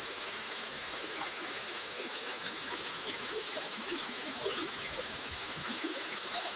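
A steady, high-pitched insect chorus.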